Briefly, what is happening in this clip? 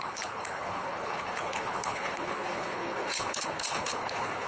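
Small metallic clicks and taps as a crimped ring terminal and its hardware are fitted onto a battery's positive terminal post by hand, over steady room hiss.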